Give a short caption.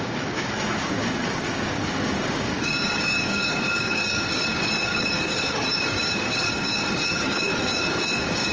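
Narrow-gauge steam train pulling away, heard from a carriage. A run of beats quickens as it gathers speed.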